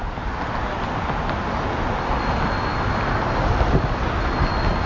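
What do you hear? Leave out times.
Road traffic passing close by on a bridge roadway.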